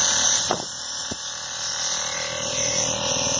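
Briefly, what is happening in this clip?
Tesla Model S air suspension compressor, a 12-volt electric pump, running steadily on the bench and blowing air out through an open four-way manifold.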